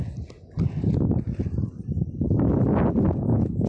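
Small plastic penny-style skateboard rolling on a concrete sidewalk: a loud, rough rumble from its wheels with irregular knocks, swelling about a second in as the rider pushes off.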